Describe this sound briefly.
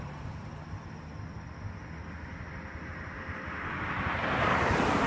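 A car passing on the road.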